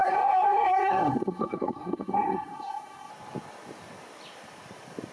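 Locomotive whistle blowing in a loud, multi-tone blast for about a second and a half, followed by a few knocks and a second, shorter blast about a second later. After that only faint background noise remains.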